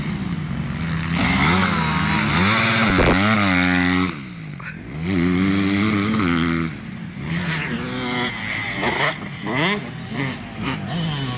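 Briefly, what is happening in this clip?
Several small dirt bike engines revving up and down as the bikes ride, their pitch rising and falling with each throttle change.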